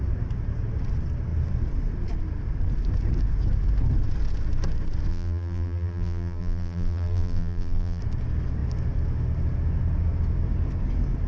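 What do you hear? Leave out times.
Highway coach's diesel engine and drivetrain, heard inside the passenger cabin as a steady low rumble while the bus drives along, with a faint rising whine a few times as it gathers speed.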